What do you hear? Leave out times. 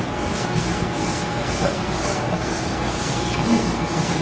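A hand rubbing and smoothing a sheet of ramen dough as it winds onto the roller of a noodle-sheeting machine.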